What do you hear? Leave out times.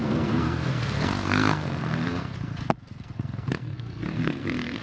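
Motocross bike engines revving hard and falling back as the bikes accelerate out of turns and shift through the gears, in a string of passes that cut off suddenly between shots.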